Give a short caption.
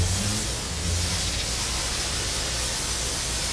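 Compressed-air paint spray gun hissing steadily as paint is sprayed onto a pickup's body panels.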